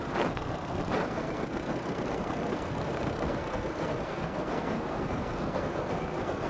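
Yamaha Virago V-twin motorcycle running steadily at highway speed, its engine heard under a dense rush of wind and road noise.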